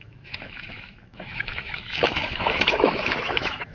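Water splashing and sloshing beside a kayak as a hooked muskie thrashes at the surface during the fight. It is faint at first and grows louder and busier from about one and a half seconds in.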